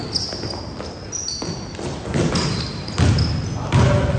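Basketball bouncing on a gym floor, several dull, uneven thumps, mixed with short high sneaker squeaks on the court.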